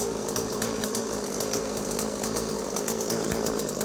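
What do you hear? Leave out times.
Vintage JoBu L6 56cc two-stroke chainsaw restarted warm.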